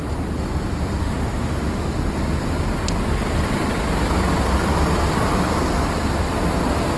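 Street traffic noise of cars and a large truck running close alongside, a steady rumble that swells slightly midway. There is a single short click about three seconds in.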